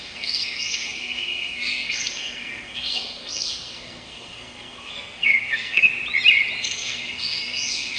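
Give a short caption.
A songbird singing.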